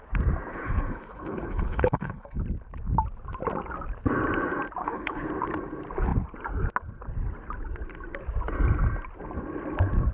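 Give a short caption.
Muffled underwater sound of shallow water moving over rocks.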